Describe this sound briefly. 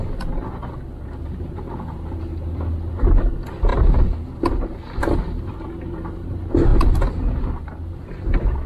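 Jeep Gladiator crawling over a rough, rocky off-road trail: a steady low engine and drivetrain rumble with irregular knocks, clunks and rattles as it jolts over the ground.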